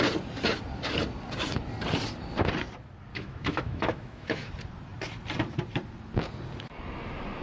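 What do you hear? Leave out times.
A stiff plastic-bristled hand brush scrubbing and sweeping across a TV's sheet-metal back panel in quick, irregular strokes.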